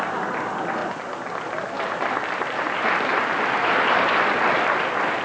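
Studio audience applauding and laughing, loudest at the start and then holding steady.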